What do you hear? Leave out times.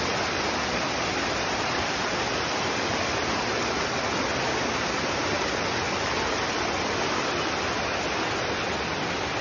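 Shallow rocky mountain river rushing over boulders in small rapids: a steady, even rush of water.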